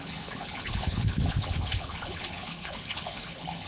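Water trickling and running steadily in a filter installation, with a louder low knock and rustle a little over a second in while the plastic housing cap is worked loose with a wrench.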